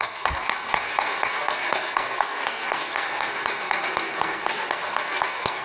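An audience applauding, with one clapper standing out above the rest in loud, even claps at about four a second.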